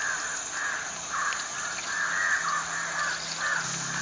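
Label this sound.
crow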